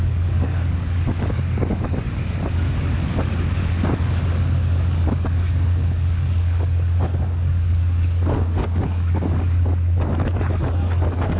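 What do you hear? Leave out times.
Twin diesel engines of a 54-foot Hatteras Convertible running at speed, a steady low drone, with heavy wind noise on the microphone and rushing water from the hull and wake.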